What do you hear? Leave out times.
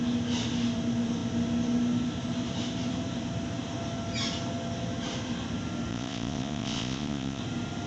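Inside the carriage of a Waratah Series 2 electric train running at a steady speed.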